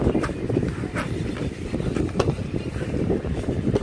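Close handling noise, a dense rustling rumble, with a few light clicks as a cardboard phone box is handled and opened.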